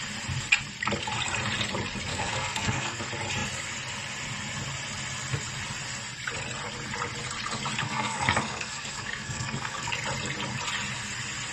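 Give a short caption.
Kitchen tap running steadily into a stainless steel sink, the stream splashing on the metal.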